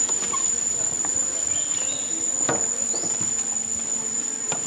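Jungle insects give a steady, high-pitched drone. Footsteps knock now and then on the wooden boardwalk planks, the loudest about halfway through.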